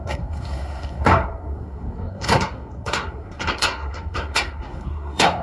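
A dog barking: about six short, sharp barks spread over a few seconds, the loudest about a second in and near the end.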